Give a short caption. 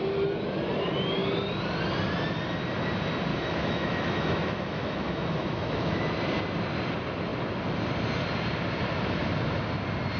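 Twin turbofan engines of a Boeing 767 freighter spooling up to takeoff thrust.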